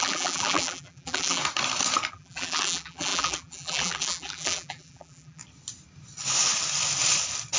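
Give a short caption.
Paper food wrappings being unfolded and crinkled by hand, in irregular bursts of rustling.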